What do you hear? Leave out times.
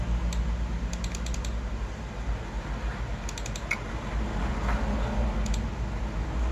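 HP LaserJet P1102 laser printer clicking irregularly, in single clicks and quick runs.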